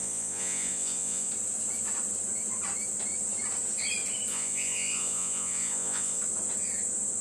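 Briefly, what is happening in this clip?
Rainforest ambience.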